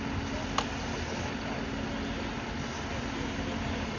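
Fire engine pump running steadily with a low hum, under the hiss of a foam branch spraying into a burning car's engine bay. A short sharp click just under a second in.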